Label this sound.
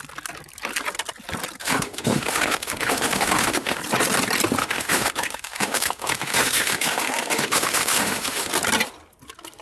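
transformer winding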